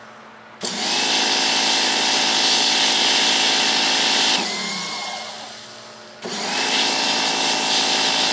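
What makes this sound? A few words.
pressure washer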